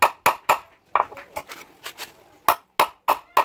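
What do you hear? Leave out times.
Hand hammer striking a rusty sickle blade offcut on a small steel anvil block.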